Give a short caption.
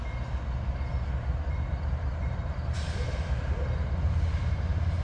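CSX freight diesel locomotives running close by with a steady low rumble, while a loaded autorack train slows to a stop with high wheel and brake squeal.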